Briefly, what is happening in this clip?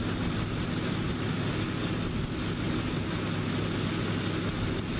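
Truck engine idling steadily, an even low hum that holds without change.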